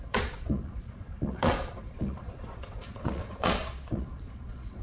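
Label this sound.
plastic trim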